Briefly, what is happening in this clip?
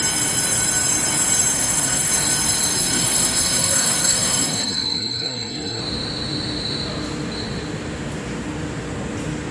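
Taiwan Railway EMU3000 electric multiple unit standing at the platform with its doors closing for departure: a steady high-pitched electrical whine of several tones over a low rumble.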